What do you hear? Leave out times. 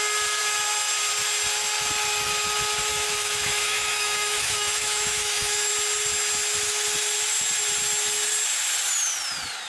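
Festool plunge router running at a steady high whine as its bit cuts weatherstrip slots into a wooden window sash.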